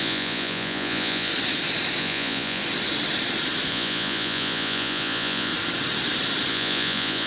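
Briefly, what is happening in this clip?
Air-ambulance helicopter's turbine engine running steadily on the ground: a continuous high whine over a rushing hiss.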